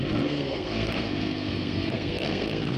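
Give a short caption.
Dirt bike engine heard on board while riding a motocross track, revving up hard and dropping off again and again as the throttle opens and shuts.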